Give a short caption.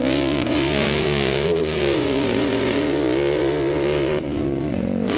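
Single-cylinder four-stroke sport quad (ATV) engine, heard close up from a helmet-mounted camera, revving up and falling off again and again as it is ridden hard around a dirt motocross track.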